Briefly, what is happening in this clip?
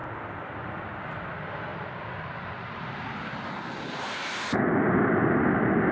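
AV-8B Harrier II jets and their Pegasus turbofan engines.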